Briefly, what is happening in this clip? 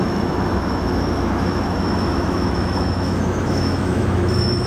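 Metrolink bilevel passenger coaches rolling past close by, with a steady rumble of steel wheels on the rails.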